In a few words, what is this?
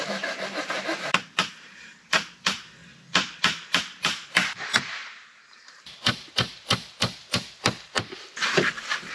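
hand saw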